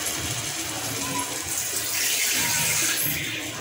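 Hot curry of cauliflower, potatoes and fried eggs hissing and bubbling in the pan just after water has been added. It swells a little after about two seconds.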